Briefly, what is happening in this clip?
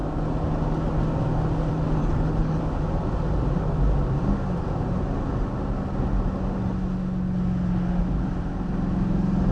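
TVR Griffith 500's 5.0-litre Rover V8 heard from the cabin on the move, over tyre and road noise.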